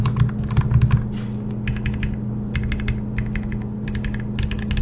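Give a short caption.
Fast, steady typing on a Fox Lab Orange 75 mechanical keyboard: lubed and filmed vintage Cherry MX Black linear switches in an aluminium plate with dampening foam, under GMK keycaps. The sound is a dense run of key clacks over a steady low hum.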